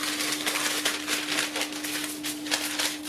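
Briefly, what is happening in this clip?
Sheets of parchment paper and aluminium foil rustling and crinkling as they are handled and smoothed by hand, in quick, irregular crackles.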